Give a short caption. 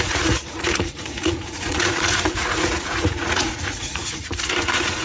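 Hands squeezing and crushing homemade plain gym chalk blocks into powder: an irregular run of crisp snaps and crunches with soft powdery crumbling in between.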